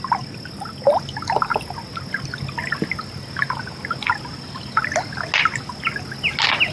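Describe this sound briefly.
Woodland birds chirping and singing over a shallow creek's trickling water, with a steady high-pitched drone underneath.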